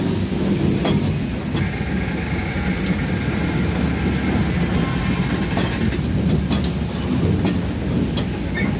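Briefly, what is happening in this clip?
Trailing GE C44-9W diesel locomotives of a freight train rolling past close by: steady diesel and wheel rumble with rapid clicking of wheels over the rails.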